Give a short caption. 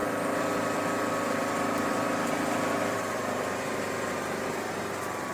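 Kawasaki Mule utility vehicle's engine running steadily under way, heard from on board.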